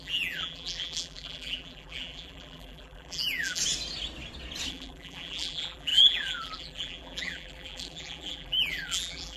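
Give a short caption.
Caged pet parrots, mainly cockatiels, calling.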